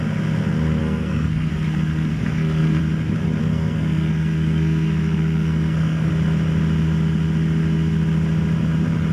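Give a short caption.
Motorboat engine running at a steady speed under way.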